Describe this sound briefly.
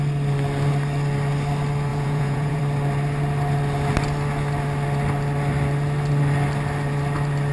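A small outboard motor pushes an inflatable boat along at speed with a steady engine note, over a hiss of wind and water.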